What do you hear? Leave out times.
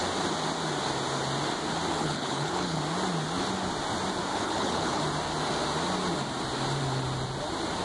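Whitewater rapids rushing steadily, under the droning engine of a stand-up jet ski that rises and falls in pitch as it is throttled through the waves.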